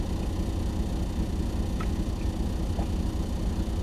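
Steady low rumble of an idling semi-truck diesel engine, heard from inside the sleeper cab, with a few faint small clicks about two and three seconds in.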